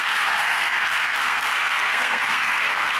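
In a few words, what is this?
audience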